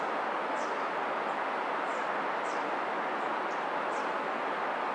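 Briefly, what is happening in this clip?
Steady rush of a flowing river.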